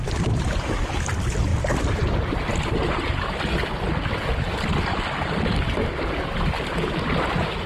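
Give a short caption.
Kayak paddling on open water: paddle strokes and water sloshing, with wind buffeting the microphone as a steady low rumble. A few sharp knocks stand out.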